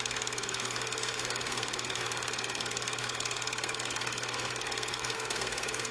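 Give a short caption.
Film projector running: a steady mechanical whir over a low hum.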